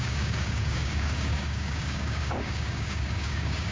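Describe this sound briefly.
Norfolk Southern freight train rolling past: a steady low rumble with the wheels clicking over the rail joints.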